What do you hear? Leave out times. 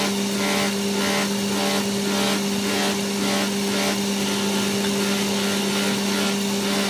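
Electric motor driving a cloth buffing wheel, running with a steady hum, while a wooden mortar is pressed against the spinning wheel and turned by hand for polishing.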